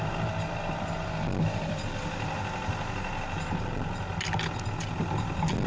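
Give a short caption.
Skoda Octavia TDI diesel running steadily while driving on a grassy forest track, with tyre rumble and a few sharp knocks and clicks from the wheel and suspension going over the rough ground.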